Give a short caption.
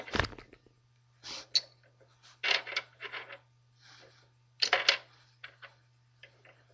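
Small plastic Calico Critters toy furniture and accessories being handled and set down: irregular clicks and taps.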